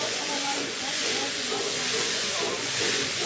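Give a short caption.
Kittel-Serpollet steam railcar hissing steam as it pulls slowly away, the hiss swelling in slow, regular pulses.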